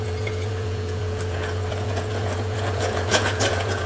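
A metal utensil beating cake batter in a glass bowl, with a cluster of sharp clicks against the glass a little past three seconds in. A steady low electrical hum runs underneath.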